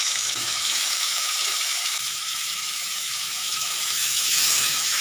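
Paneer cubes frying lightly in hot rice bran oil in a steel kadai, a steady sizzle.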